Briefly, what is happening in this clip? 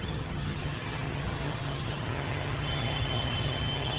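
Steady low rumble of background road traffic.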